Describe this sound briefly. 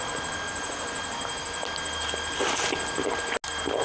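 A person chewing a mouthful of cooked trapezium horse conch meat, which is firm and crunchy.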